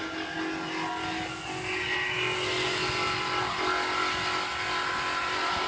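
DJ1250 CNC band sawing machine cutting through stacked steel sections: a loud, steady noise of blade and machine, with several held ringing tones above it.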